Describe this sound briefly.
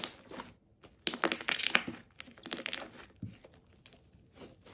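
Hands kneading, squeezing and stretching thick slime.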